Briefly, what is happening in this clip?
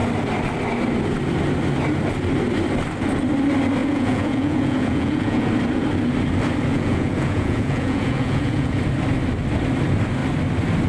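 Small open-sided rail car running steadily along the track through a tunnel: a continuous loud rumble of its wheels on the rails.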